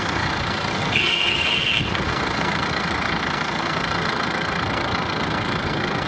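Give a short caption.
Steady engine and road noise of a vehicle driving along a paved road.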